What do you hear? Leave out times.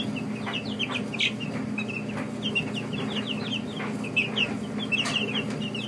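A brood of young chicks peeping nonstop, many short falling chirps overlapping, over a steady low hum.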